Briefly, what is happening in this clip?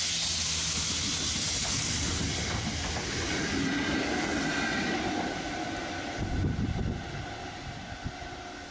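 A Freightliner Class 66 diesel locomotive hauling a rail head treatment train of tank wagons passes at speed.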